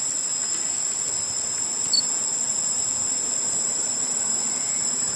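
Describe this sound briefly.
Steady high-pitched drone of forest insects, two unbroken tones held throughout, with a few faint clicks now and then.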